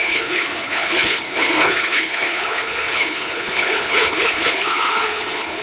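Several engine-powered RC race cars running, their small nitro engines buzzing at different pitches, each rising and falling in speed as they accelerate and brake around the track.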